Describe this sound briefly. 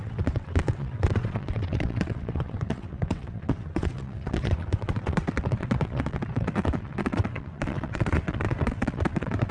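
Large fireworks display going off without pause: a dense, continuous barrage of bangs and crackling from many shells bursting one after another.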